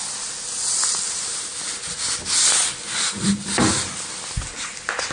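Handling noise from a camera being carried around: soft rustling, a cluster of light bumps around the middle, and a few small clicks near the end.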